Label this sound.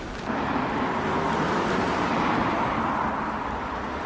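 car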